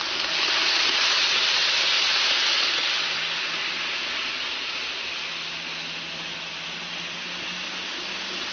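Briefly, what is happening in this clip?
Double-headed OO-gauge Heljan class 47 model diesel locomotives hauling four Hornby Mark 3 coaches: the running sound of the wheels on the rails and the motors.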